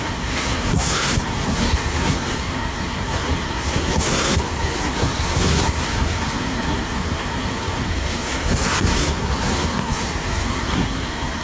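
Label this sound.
cross-stitching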